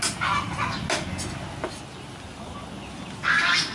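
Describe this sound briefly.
A knife chopping fish on a wooden chopping block.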